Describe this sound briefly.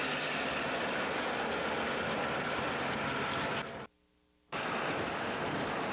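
Conrail diesel locomotives, including a GP10, with their engines running in a steady loud drone that carries level engine tones.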